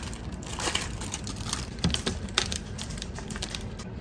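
Plastic candy wrappers crinkling as hands handle them, with irregular crackles and clicks.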